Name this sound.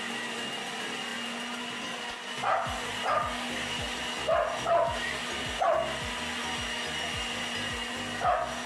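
dog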